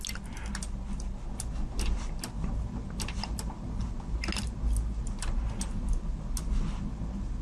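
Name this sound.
computer mouse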